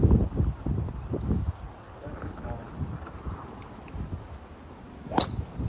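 A golf club striking a ball off the tee: one sharp crack near the end, a well-struck shot that sounded good.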